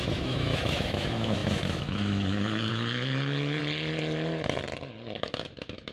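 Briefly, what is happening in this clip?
Rally cars at full throttle on a gravel stage, engines climbing in pitch through the gears with short drops at each shift and lift, and loose gravel spraying and clattering.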